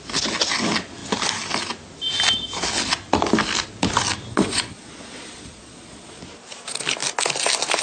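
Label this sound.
whisk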